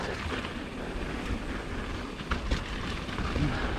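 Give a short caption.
Mountain bike descending a loose-gravel trail at speed: tyres crunching over stones, the bike knocking and rattling over bumps, and wind rumbling on the camera microphone.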